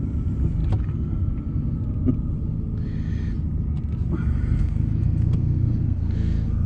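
A car driving slowly, heard from inside the cabin: a steady low engine and road rumble, with a click about two seconds in and two brief hissing swells.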